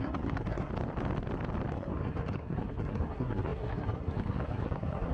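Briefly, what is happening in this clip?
Wind buffeting the microphone: an uneven low rumble with no clear tone.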